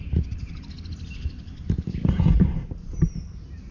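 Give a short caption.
Birds chirping over uneven low rumbling and scattered knocks from the camera being handled in a small boat.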